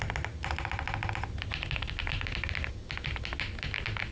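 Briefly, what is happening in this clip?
Typing on an Ajazz AK820 Max mechanical keyboard with pre-lubed Ajazz Avocado linear switches and a foam-modded build: a fast, continuous clatter of keystrokes with a few short pauses.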